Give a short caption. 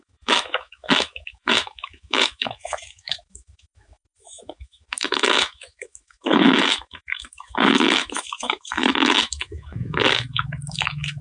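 Young monkeys biting into and chewing crisp raw cucumber.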